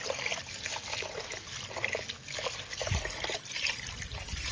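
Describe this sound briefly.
Rice being rinsed in a pot: water splashing and trickling as the grains are swirled and the cloudy rinse water is poured off.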